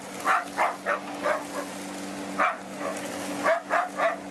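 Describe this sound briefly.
A dog barking repeatedly in short, irregular clusters over a steady low hum.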